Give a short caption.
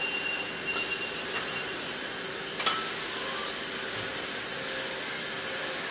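Steady din of a brake disc machining line, with CNC lathes and an industrial robot arm running, under a constant hum and a high whine.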